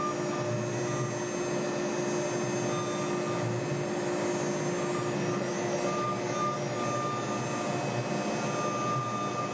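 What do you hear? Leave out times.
Camaster Stinger CNC router cutting a cherry panel, its spindle running with dust collection drawing through the brush shoe. The result is a steady rushing hum with a thin whine that comes and goes.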